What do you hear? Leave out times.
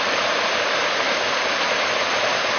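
Steady rush of flowing water.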